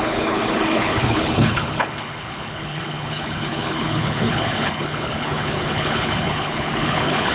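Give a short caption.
JZ-2.3B automatic padlock-shell drilling machine running.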